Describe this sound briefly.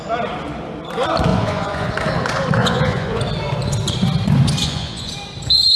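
Basketball dribbling and bouncing on a wooden gym floor during play, with players shouting and calling to each other, echoing in a large sports hall.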